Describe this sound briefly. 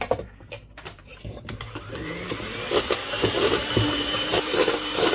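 A few light clicks of a metal spoon on the glass sugar jar.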